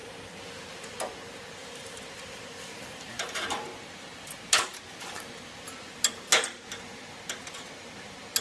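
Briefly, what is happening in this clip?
Angle grinder with a cut-off disc cutting through the steel wall of a tank, a loud grinding whine whose pitch wavers as the disc bites.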